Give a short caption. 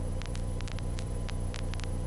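Steady low drone and hum inside a 1978 Cessna 152 in flight, picked up through the cockpit audio, with frequent faint crackles of static over it.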